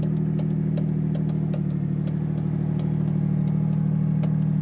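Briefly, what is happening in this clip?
Mitsubishi Pajero II's 3.5-litre V6 engine running loud at a steady, unchanging pitch, with a fast scatter of light clicks over it.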